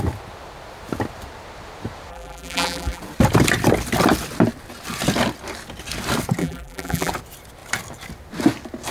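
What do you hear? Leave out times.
Dry split firewood logs knocking and clattering together as they are handled and stacked, with a few separate sharp wooden knocks first.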